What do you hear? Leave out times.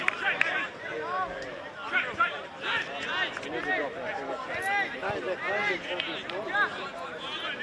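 Several men's voices talking and calling out over one another at a football match, an overlapping chatter with no single clear speaker.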